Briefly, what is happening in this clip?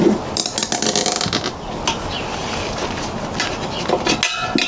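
MotoZipps tire-bead straps, oversized zip ties, being cinched tight around a motorcycle tire to squeeze the beads together: irregular spurts of ratcheting clicks and rasps, mixed with scattered clicks of hands handling the straps and tire.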